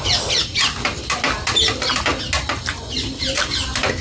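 Close-miked eating sounds of rice and curry being chewed: wet mouth smacks and clicks, a few a second.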